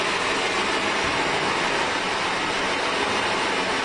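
Radio static from a spirit box scanning through stations: a steady hiss with no voice coming through.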